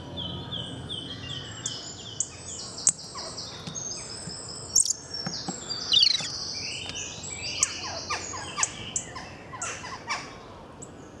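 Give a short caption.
Spring woodland chorus of songbirds singing, many birds overlapping in high, fast trilled and whistled phrases that repeat without a break.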